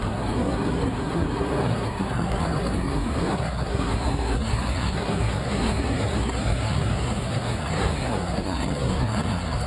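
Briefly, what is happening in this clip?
Steady rushing wind noise on the microphone of a camera mounted on a flying RC plane, even and unbroken.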